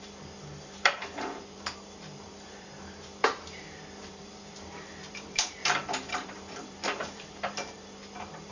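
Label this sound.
drill press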